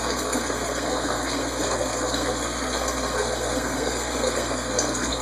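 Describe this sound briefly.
Aquarium pump and moving water: a steady rushing noise with a low hum underneath.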